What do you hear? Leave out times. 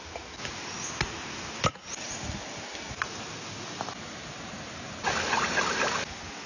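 Salmon steaks sizzling on a hot flat stone over wood embers, in spells of hissing that come and go.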